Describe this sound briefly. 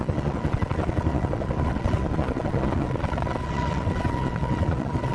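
Heavy helicopter in flight: fast, steady rotor-blade chop under a constant high turbine whine.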